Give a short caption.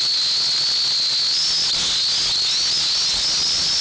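U818A-1 quadcopter's motors and propellers, recorded through the drone's own onboard microphone, giving a loud high whine over a low hum.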